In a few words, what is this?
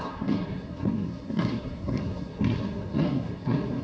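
marching footsteps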